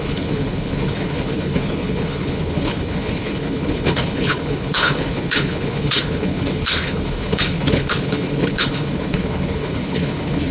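Metal spoon clinking and scraping on a ceramic plate while eating, with about eight sharp clinks in the middle stretch, over a steady low hum.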